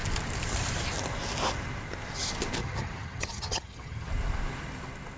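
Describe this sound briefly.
Wind rumbling on the camera microphone.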